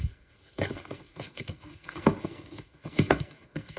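Hands tying a ribbon on a cardboard box: soft rustling of the ribbon with scattered light taps and brushes of fingers on the cardboard.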